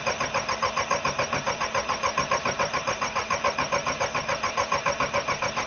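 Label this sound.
engine starter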